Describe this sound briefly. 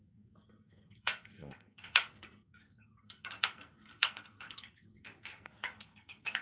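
Irregular light metal clicks and clinks of hands and tools handling the rocker arms and valve gear on an opened Isuzu diesel cylinder head, over a faint steady low hum.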